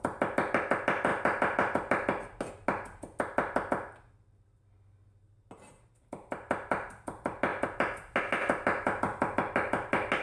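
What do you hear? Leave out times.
Large kitchen knife rapidly mincing garlic on a wooden cutting board.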